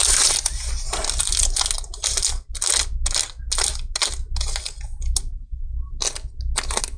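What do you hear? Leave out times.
Small clicks and rustling from hands working inside an opened MacBook Air A1466, fitting the SSD and its screw.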